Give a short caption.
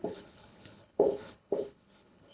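Marker pen writing on a whiteboard: a series of short, separate strokes as words are written out.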